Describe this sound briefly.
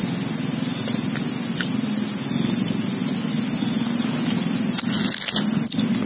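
Steady, unbroken high-pitched drone of a chorus of insects in the plantation undergrowth.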